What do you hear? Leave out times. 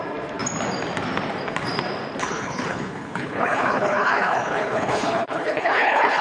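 Sounds of a youth basketball game in play: a basketball bouncing on a hardwood gym floor, repeated short high sneaker squeaks, and the voices of players and spectators calling out.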